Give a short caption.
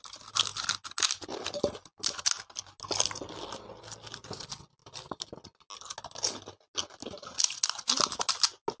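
Two people eating crisp fried panipuri shells quickly: a dense, uneven run of crunching as the puris are cracked and bitten, mixed with chewing.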